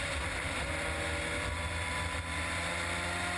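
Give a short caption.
Onboard sound of a Formula Mazda race car's rotary engine at racing speed, under heavy wind buffeting on the camera.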